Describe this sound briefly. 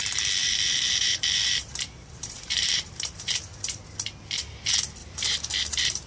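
Cicada buzzing in its distress call, in irregular stuttering bursts with a few longer unbroken buzzes, set off by a puppy pawing and nosing it.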